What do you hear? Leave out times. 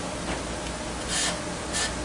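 Hands handling a plastic Nerf blaster shell and paintbrush: a few short clicks and knocks over a low steady hiss.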